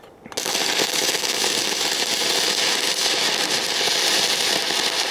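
Stick arc welding with a 3.2 mm electrode, run off car batteries wired in series for 36 volts. After two faint ticks, the arc strikes about half a second in and crackles steadily, then cuts off suddenly near the end as the rod is pulled away.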